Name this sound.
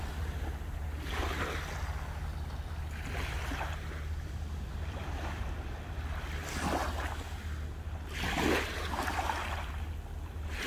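ocean waves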